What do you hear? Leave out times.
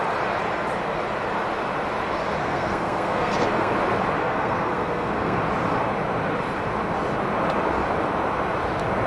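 Jet engine noise of a Japan Airlines Airbus A350-941 airliner with Rolls-Royce Trent XWB engines.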